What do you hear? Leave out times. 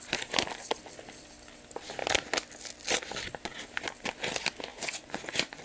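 A paper envelope being torn open by hand.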